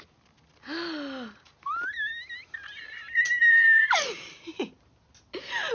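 A young woman's excited squeal: a short falling groan about half a second in, then a long high-pitched squeal that rises and holds for about two seconds, trailing off in a breathy falling exhale.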